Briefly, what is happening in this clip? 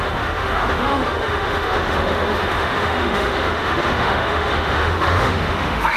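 Scania V8 truck engine running loudly as the truck pulls through an underpass, a heavy steady rumble.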